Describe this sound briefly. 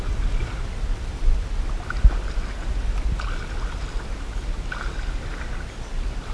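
A canoe being paddled.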